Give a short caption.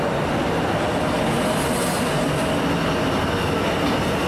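Double-deck electric regional trains rolling through the station: a steady rumble of wheels on rail with thin high squealing tones from the wheels.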